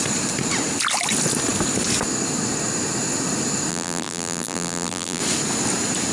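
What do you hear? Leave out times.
Small sounds of an ice-fishing rod being handled over a slush-filled hole.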